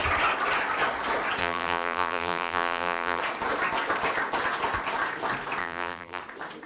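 Audience applauding, a dense, steady clapping that tapers off in the last second or so.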